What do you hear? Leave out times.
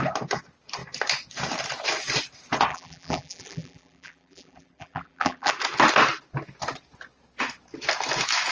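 Irregular bursts of tearing and crinkling as a 2016-17 Upper Deck SP Authentic hockey card hobby box is torn open and its packs are pulled out and handled.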